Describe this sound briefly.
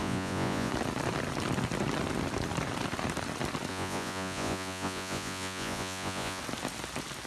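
Heavy typhoon rain falling and pattering on wet pavement as a dense, steady hiss.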